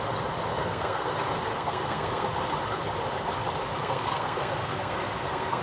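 Water flowing steadily over stonework in a small cascade, a low, even rush.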